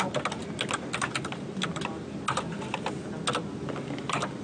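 Computer keyboard typed on in quick, irregular keystrokes, with two sharper, louder clacks about two and a half and four and a half seconds in.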